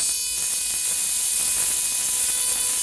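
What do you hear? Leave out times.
Small Dremel-type rotary grinder with a stone bit running at a steady high-pitched whine as it grinds at a flared steel key inside a bearing bore.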